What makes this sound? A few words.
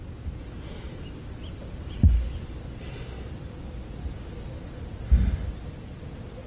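breathing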